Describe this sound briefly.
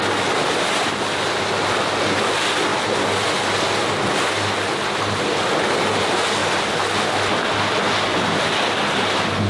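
Wind buffeting the microphone and waves rushing and splashing against the hull of a sailing catamaran motoring upwind, over a steady low hum of its engine.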